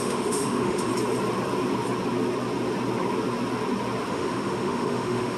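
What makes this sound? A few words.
background noise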